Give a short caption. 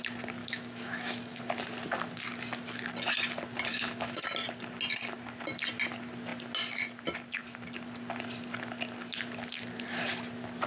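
Metal fork clinking and scraping on a clear glass plate, irregular sharp clicks and short scrapes, as the last noodles and egg crumbs are gathered up and eaten. Soft chewing is heard between the clinks.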